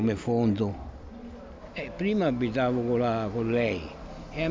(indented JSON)
{
  "title": "Via Felice Cavallotti, Massa MS, Italia - Filippo",
  "date": "2017-08-17 17:08:00",
  "description": "Filippo è siciliano. Sta seduto tutto il giorno su una panca accanto alla bottega di alimentari. Ha lavorato nel circo. Dopo varie peripezie è arrivato a Massa e ha trovato lavoro al mercato di Piazza Mercurio. Si è messo con una donna della borgata. Ora è rimasto solo, gli è morto anche il cane, ma ama la solitudine.",
  "latitude": "44.04",
  "longitude": "10.14",
  "altitude": "64",
  "timezone": "Europe/Rome"
}